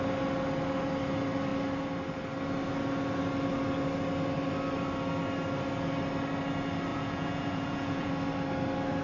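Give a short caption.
Makino a51nx horizontal machining center running: the spindle gives a steady hum and whine, made of two strong held tones with fainter higher ones, over an even rushing hiss of coolant spray in the enclosure.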